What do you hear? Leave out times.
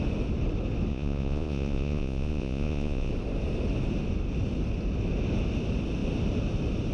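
Wind buffeting a GoPro Hero 4's microphone on a bicycle coasting downhill at speed: a steady, loud low rushing, with a faint steady high hum above it.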